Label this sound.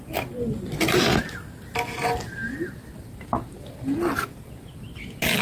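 cooking pot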